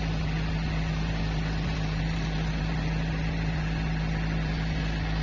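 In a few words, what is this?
boat engine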